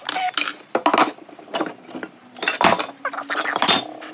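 Wooden 1x4 boards knocked and set down on a workbench as they are laid out into a ladder-shelf frame: a few separate sharp wooden knocks, the loudest about three and four seconds in.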